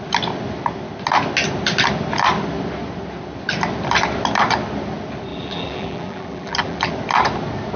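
Scattered clicks of a computer mouse and keyboard, coming in small clusters of a few quick clicks with short gaps between.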